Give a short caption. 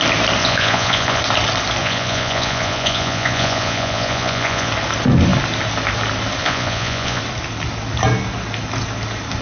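Sliced red onions dropped into hot oil in a stainless-steel kadai.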